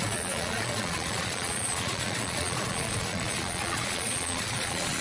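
Water pouring steadily from the stone spouts of a temple purification pool and splashing into the pool, with faint voices.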